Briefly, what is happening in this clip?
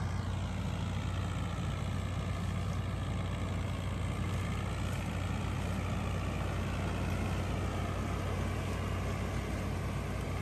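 Agri Master 804 tractor's diesel engine running steadily at working speed, driving a wheat thresher. Under the low engine drone, a higher whine from the thresher wavers slowly up and down in pitch.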